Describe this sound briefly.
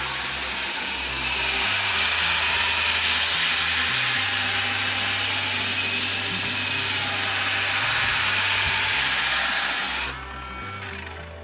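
Einhell CE-CP 18/180 Li E cordless polisher-sander running a 60-grit disc at about 800 rpm and sanding the ridged surface off a wooden plank.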